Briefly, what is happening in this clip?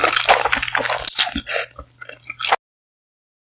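Close-miked wet slurping and chewing of saucy instant ramen noodles: a dense run of small squelches, lip smacks and sticky clicks.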